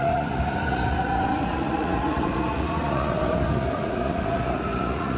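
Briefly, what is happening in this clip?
Incheon Metro Line 1 train's Alstom IGBT traction inverter and motors whining as the train pulls away from a station.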